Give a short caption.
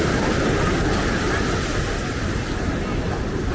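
Ocean surf breaking and washing on a sandy beach, a steady wash of noise, with wind buffeting the microphone.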